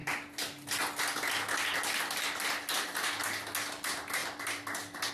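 A small audience clapping: dense, uneven hand claps that stop near the end.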